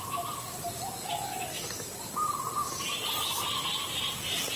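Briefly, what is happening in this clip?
Birds calling again and again in short phrases, with a few quick rising chirps, over a pulsing high insect trill that stops and starts.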